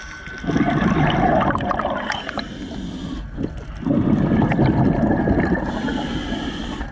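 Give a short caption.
Scuba diver breathing through a regulator underwater.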